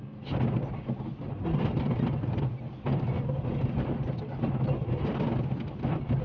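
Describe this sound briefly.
Komatsu PC500LC excavator's diesel engine working under load as the bucket teeth dig and scrape into a rock face, with a steady low engine hum under rumbling, grinding noise of breaking rock.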